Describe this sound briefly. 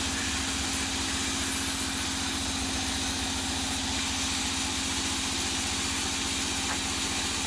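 Large vertical sawmill band saw running with a steady drone while a small teak log is pushed through the blade.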